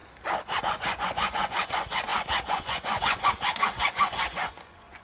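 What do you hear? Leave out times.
Hacksaw blade cutting through the plastic housing of an RO carbon filter cartridge: runs of quick back-and-forth strokes broken by three short pauses.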